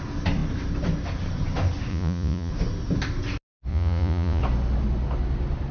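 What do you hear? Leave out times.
Low rumble aboard a passenger ferry under way, with scattered knocks and clicks.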